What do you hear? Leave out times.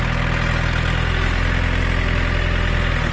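Diesel engine of a backhoe loader running steadily as it moves a quartered oak log on its pallet forks, with occasional short knocks.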